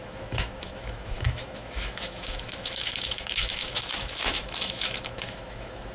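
Trading cards being handled and flipped by hand over a table: a couple of light taps, then a stretch of crinkly rustling and clicking from about one and a half seconds in, the loudest in the middle.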